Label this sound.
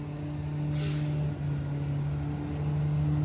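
garbage truck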